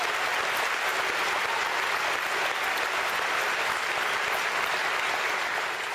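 Large audience applauding steadily, dying away near the end.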